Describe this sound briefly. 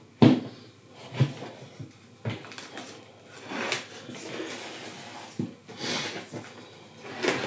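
Square plastic plant pots knocked and tapped against a tabletop and plastic tray while tomato seedlings are potted on, with faint rustling of compost between.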